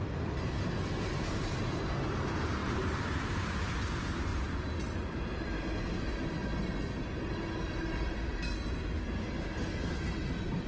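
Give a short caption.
Freight cars of a long mixed freight train rolling past close by: steady, loud rumble and clickety-clack of steel wheels over the rail.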